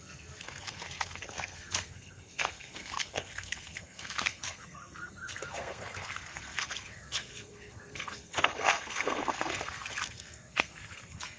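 Water splashing and trickling, with irregular sloshing spurts that are busiest about eight and a half seconds in.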